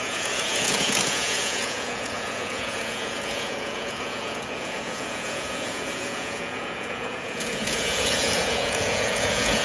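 O-gauge model trains rolling on the layout's track, a steady rumble of wheels and motors. It grows louder from about seven and a half seconds in as a model streetcar passes close by.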